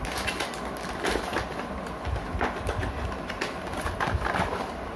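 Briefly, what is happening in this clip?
Light, scattered clicks and rustles of small plastic Beyblade parts and packaging being handled.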